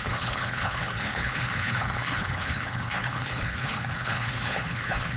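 Frozen shrimp fried rice sizzling steadily in hot oil in a pan, with a few faint scrapes and taps of a plastic spatula pressing and turning it.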